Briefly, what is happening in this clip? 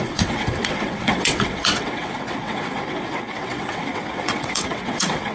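Irregular small clicks and taps as a soldering iron tip and a small screwdriver work the old circuit board loose from a Makita 18 V battery pack's plastic case.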